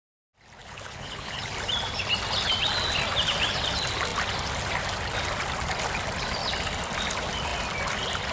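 River water flowing steadily, fading in about half a second in, with small birds chirping now and then over it.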